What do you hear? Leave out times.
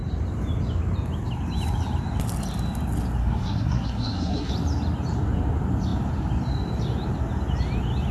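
Many short bird chirps and calls over a steady low rumble.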